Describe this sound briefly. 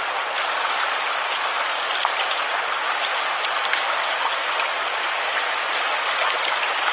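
Small mountain stream running shallow over a stony bed, a steady rush of water through the riffles, with a few light clicks now and then.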